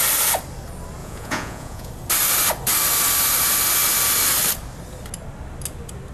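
Compressed-air tool run in three bursts: a short burst, a second short one, then a longer run of about two seconds, each a steady hiss that starts and stops sharply.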